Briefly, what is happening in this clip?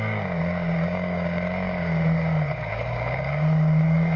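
Yamaha YZ250F dirt bike's single-cylinder four-stroke engine running on a trail ride, its revs rising and falling over and over with the throttle and gear changes.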